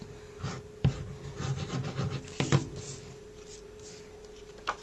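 Paper and cardstock handled on a tabletop: faint rustling and rubbing as layered card pieces are pressed together, with a few light taps about a second in, near the middle and near the end.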